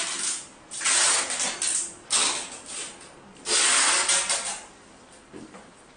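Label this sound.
rustling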